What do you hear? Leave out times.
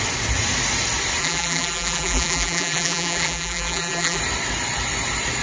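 Steady hiss of a thin sheet of rougag dough cooking on a hot pan.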